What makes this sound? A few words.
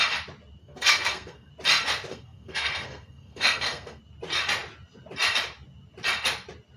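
barbell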